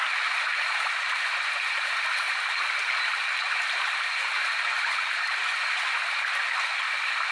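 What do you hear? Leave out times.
Trail-camera ambience: a steady hiss that changes abruptly at each cut between clips.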